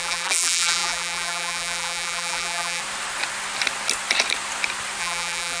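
A single sharp air-rifle shot about half a second in, with a short fading tail, followed a few seconds later by a quick cluster of small sharp clicks.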